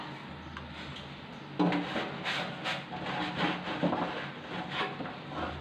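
A knock about one and a half seconds in, then irregular rubbing and scraping as a cloth is wiped around inside the metal blower housing of a kitchen chimney hood.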